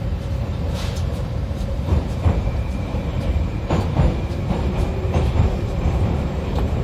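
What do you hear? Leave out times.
Interior sound of a Moscow Metro 81-775/776/777 train pulling out of the station and gathering speed into the tunnel. A steady low running rumble carries through.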